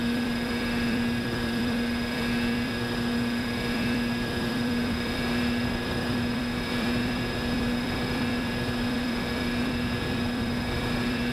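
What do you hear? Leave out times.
Electric motor and propeller of a foam FPV model airplane running at steady cruise power. It makes a constant, even-pitched whine over a hiss of rushing air.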